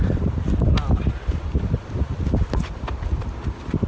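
A football struck hard by a kick: one sharp, loud thud about three-quarters of the way through, over a low rumble of wind on the microphone.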